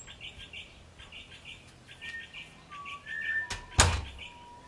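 Small birds chirping in quick repeated notes, with a few short whistled calls, and a front door thudding shut once about three and a half seconds in.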